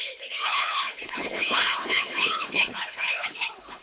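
A group of young people shouting and squealing excitedly over one another, high-pitched and loud, close to the microphone; the outburst swells about half a second in and eases near the end.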